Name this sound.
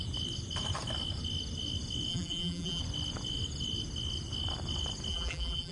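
insects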